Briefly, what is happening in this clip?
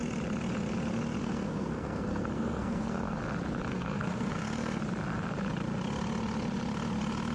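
Briggs & Stratton LO206 single-cylinder four-stroke kart engine running hard at race pace, heard from on board the kart. Its note rises and falls gently with the revs through the corners.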